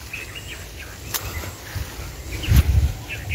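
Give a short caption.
Outdoor ambience: scattered short bird chirps over low rumbling bursts of wind on the microphone.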